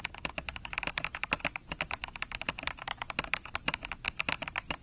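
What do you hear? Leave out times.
Continuous typing on a Rama Works Kara mechanical keyboard with its case dampener installed, KTT Peach linear switches lubed with Krytox 205g0, C3 Equalz stabilizers and PBT keycaps: a steady, irregular stream of keystroke clacks.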